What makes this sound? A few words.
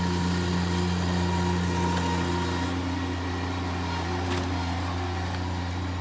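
mini track loader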